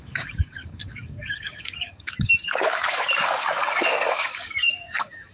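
A fish splashing and churning at the water surface at the end of a fishing line, for about a second and a half starting near two and a half seconds in. A few short, faint bird chirps are heard around it.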